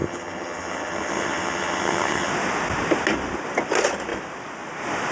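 Steady wind rush on the microphone. About three seconds in comes one sharp knock, then a quick cluster of knocks about half a second later, as the tipped-over mower and the plastic oil-catch jug are handled.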